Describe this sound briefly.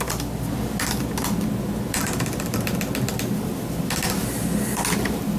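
Typing on a computer keyboard: irregular keystrokes in quick runs with short pauses between, fairly faint, over a low steady hum.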